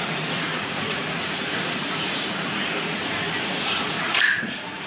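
Flair bartending: a bottle and metal shaker tin being tossed and caught, with one sharp metallic clink and a short ring about four seconds in, a fainter click earlier, over steady background chatter.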